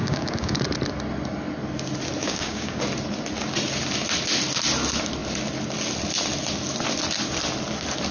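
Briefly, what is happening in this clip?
A small blade cutting and scraping through packing tape on a parcel: a run of sharp, irregular strokes.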